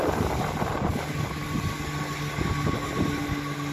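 Wind buffeting the microphone in an irregular low rumble. About halfway through, a few steady held tones come in and change pitch near the end.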